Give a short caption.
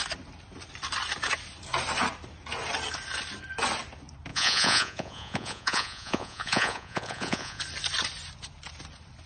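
Hand trowel scraping and spreading wet cement plaster onto a concrete-block wall, applying the brown coat, in irregular short strokes.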